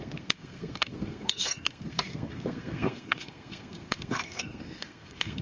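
A metal spatula scraping and clinking against the inside of a cast-iron kazan as fried onion is scooped out of hot oil, with a run of sharp, irregular clicks.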